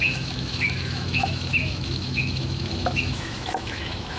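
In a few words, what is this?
knife chopping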